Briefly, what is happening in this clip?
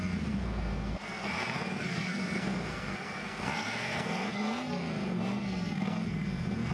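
Off-road 4x4 engine revving up and down over and over.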